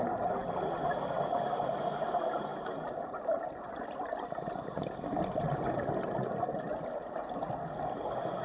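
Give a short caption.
Scuba regulator breathing heard underwater.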